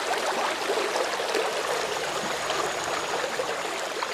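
Steady babbling of running water, like a small stream, with a fine trickling texture.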